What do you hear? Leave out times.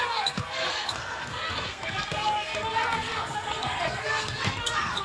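On-court sounds of a basketball game: sneakers squeaking on the hardwood floor in many short chirps, the ball bouncing on the court, and players calling out.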